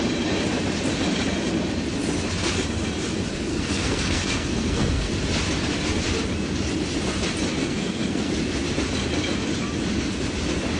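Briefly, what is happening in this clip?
Freight train of covered hopper cars and tank cars rolling past.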